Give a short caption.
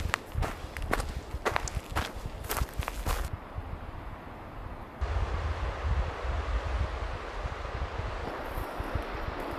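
Footsteps crunching on dry grass and twigs along a trail, with wind buffeting the microphone in gusts.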